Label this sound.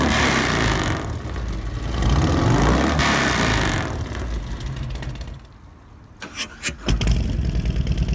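motorcycle exhaust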